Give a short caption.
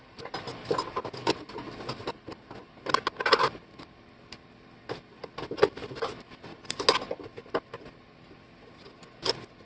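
Steel parts of vintage three-blade grass shears clinking, rattling and scraping as they are handled and worked on by hand.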